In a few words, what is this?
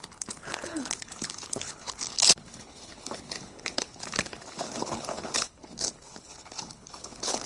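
packaging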